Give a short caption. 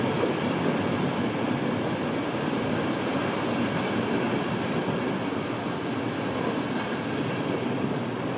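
A train running past, a steady noise of wheels on rails that slowly gets quieter.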